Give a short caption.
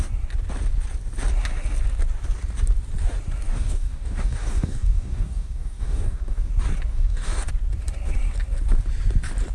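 Footsteps tramping through fluffy fresh snow and brush, with twigs and branches brushing past, in an irregular run of soft thuds and rustles. A steady low rumble on the microphone lies under them.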